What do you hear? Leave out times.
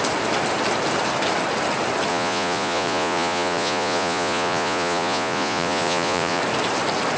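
Steady rain falling, an even hiss with scattered sharp ticks of single drops striking close by.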